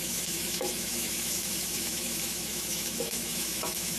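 Chopped onion and minced garlic sizzling in hot oil in a nonstick pan, stirred with a wooden spatula that knocks against the pan a few times, most sharply about a second in.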